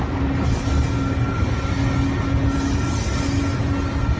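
A double-stack container freight train rolling past close by: a steady rumble of wheels on rail, with a thin squealing tone from the wheels that comes and goes.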